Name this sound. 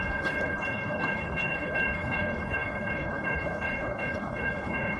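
crossing bell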